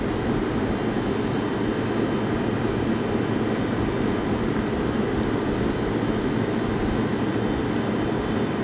Walking Festival of Sound
13 October 2019
Air vent outside Cluny Bar